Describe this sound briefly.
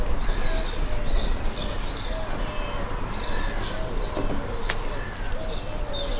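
Small birds chirping and singing, with a steady low rumble underneath and a few faint clicks.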